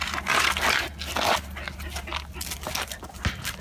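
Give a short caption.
A small dog biting and tearing at a worn, shredding football: several short crinkling, tearing bursts.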